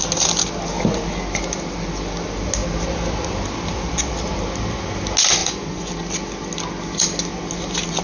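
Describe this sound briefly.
Hand-handling noise.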